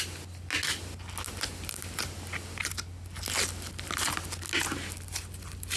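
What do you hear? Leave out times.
Pink glossy slime stretched, folded and squeezed by hand, giving sticky crackling and popping clicks.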